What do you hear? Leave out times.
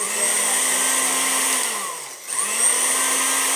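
Electric countertop blender with a glass jar grinding chocolate sandwich cookies into crumbs.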